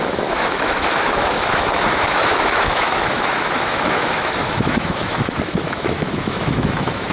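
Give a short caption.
Wind rushing over the microphone of a camera carried by a skier going downhill fast, mixed with the hiss and scrape of skis carving on packed snow, swelling and easing with the turns.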